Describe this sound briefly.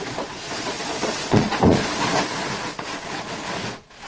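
Monitor packaging being unpacked: a plastic bag and foam insert rustling and crinkling, with scattered knocks and clicks.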